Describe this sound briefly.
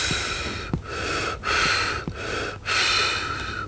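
A person's faint breathing.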